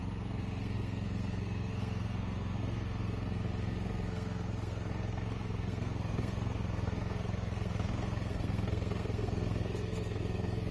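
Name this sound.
snowblower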